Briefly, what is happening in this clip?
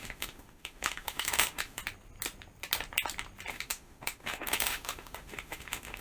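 Thin plastic packet crinkling and rustling in the hands as it is opened and handled, in irregular sharp crackles.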